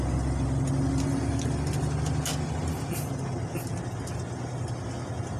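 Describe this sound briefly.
Heavy truck's diesel engine and road noise heard from inside the cab while cruising along a highway.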